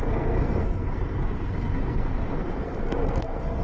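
KTM 390 Adventure's single-cylinder engine running steadily as the motorcycle rides along, with a sharp click a little over three seconds in.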